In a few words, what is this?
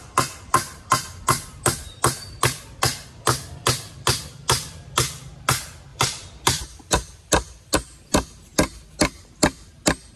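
hammer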